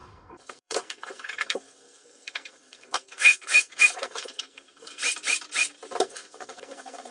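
Work at a wooden door frame's hinge: a run of clicks and knocks, with two sets of three sharp strikes about a third of a second apart.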